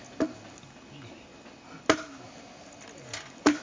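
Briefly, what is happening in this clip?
Chopping at felled chir pine: about a dozen sharp wooden knocks at uneven intervals, some in quick pairs.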